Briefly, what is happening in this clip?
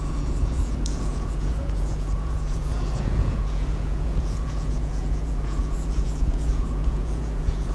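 Chalk scratching on a blackboard as words are written out.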